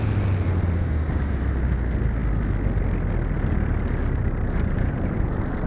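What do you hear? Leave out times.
Electric motor and propeller of an E-Flite Timber RC plane, heard from a camera on the airframe.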